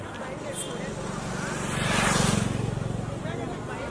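A motor vehicle passes by on the street, rising to its loudest a little past the middle and fading away, over a faint murmur of people talking.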